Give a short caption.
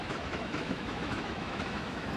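ČSD class 475.1 steam locomotive departing with its passenger train, the carriages' wheels clattering over the rails as they roll past. The locomotive's whistle sounds three long blasts on one note.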